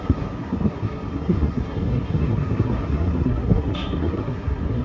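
Heavy diesel engines of an excavator and a dump truck running steadily, with a low, uneven rumble; a brief high chirp sounds about four seconds in.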